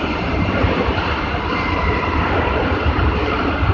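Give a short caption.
Metro train pulling into an underground station and braking to a stop.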